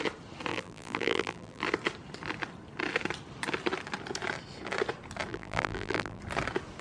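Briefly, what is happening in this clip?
Goats munching dry hay close up.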